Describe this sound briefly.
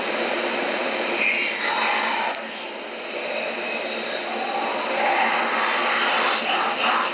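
Cassette tape playing back through a National portable cassette recorder's small built-in speaker.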